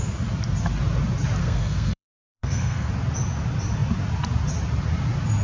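Outdoor ambience: a steady low rumble with short, high-pitched chirps about once a second. The sound drops out completely for a moment just over one and a half seconds in.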